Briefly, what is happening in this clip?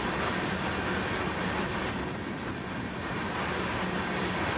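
Railroad tank cars of a crude oil train rolling past close by: a steady, loud rumble of steel wheels on rail with rhythmic clicking over the rail joints.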